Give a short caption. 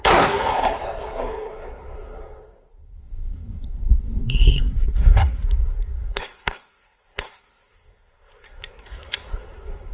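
A Glock 19 9 mm pistol fired at a steel plate.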